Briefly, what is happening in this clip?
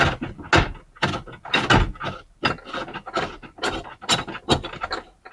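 Fuel tank lock ring being worked into place by hand over the fuel pump top hat: a run of irregular clicks and knocks.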